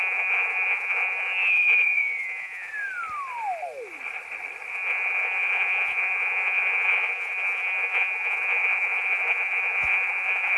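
Alinco DX-SR8T HF transceiver's speaker giving the steady hiss of the 40-meter band in lower sideband as the dial is tuned down. About one and a half seconds in, a loud whistle slides down in pitch and fades out as the tuning passes a carrier.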